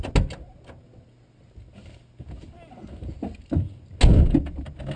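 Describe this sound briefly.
Clicks and jangling keys.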